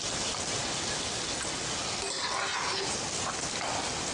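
Oil and oyster sauce sizzling steadily in a ceramic-coated frying pan, with a few light clinks of a metal spoon as salmon pieces are lifted out.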